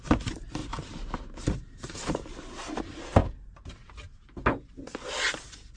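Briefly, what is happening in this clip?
Cardboard packaging being unpacked by hand: a run of irregular scraping, rubbing and papery rustling as a printed card sleeve comes off a white cardboard box and the box is opened.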